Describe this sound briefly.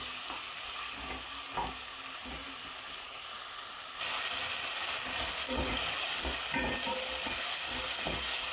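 Chopped tomatoes sizzling in hot coconut oil in a pan, with a spatula stirring and scraping through them in short clicks. The sizzle slowly fades.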